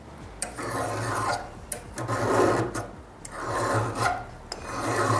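Flat file rasping across the steel depth gauge of a 3/8 chainsaw chain, filing the raker down through a depth-gauge tool. About four strokes, each roughly a second long, several of them starting with a sharp click as the file meets the metal.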